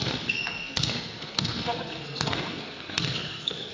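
Basketball being dribbled on an indoor court, a bounce roughly every three-quarters of a second, with sneakers squeaking briefly on the floor as players run.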